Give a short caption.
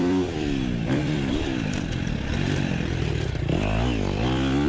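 KTM motocross bike engine being ridden hard on a dirt track.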